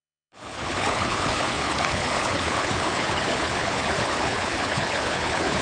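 Shallow river water running steadily over rocks, starting suddenly about half a second in.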